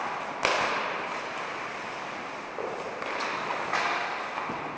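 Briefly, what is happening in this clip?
Ice hockey play in an echoing indoor rink: repeated clacks and thuds of pucks and sticks striking, with skates scraping the ice between them.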